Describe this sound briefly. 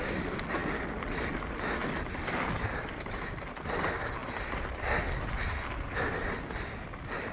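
Mountain bike descending fast over loose dirt and rock: wind rushing over the camera microphone.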